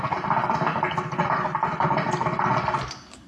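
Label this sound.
handling noise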